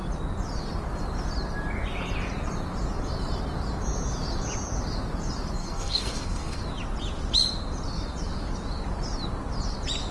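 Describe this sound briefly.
Small birds chirping and twittering on and off, over a steady low background rumble, with a few sharp clicks.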